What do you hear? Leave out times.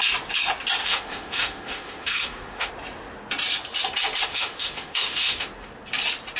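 Ratchet wrench clicking in long runs of rapid, even clicks with short pauses between, as the front mudguard's bolts are undone and done up on the motorcycle's fork legs.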